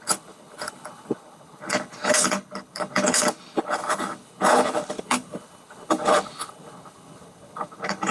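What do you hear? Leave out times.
A series of sharp metallic clicks and clacks as steel plates are handled and marked with a spring-loaded automatic centre punch.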